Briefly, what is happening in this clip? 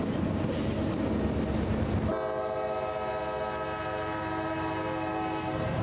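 Freight locomotive horn, the lead CSX GE C40-8W, sounding a series of long chords with brief breaks and one short blast, as for a grade crossing. Between and after the blasts come the locomotive's low engine rumble and the clatter of wheels on the rail as the train passes.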